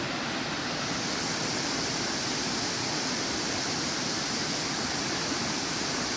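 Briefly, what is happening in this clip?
Small waterfall cascading over stepped rock ledges.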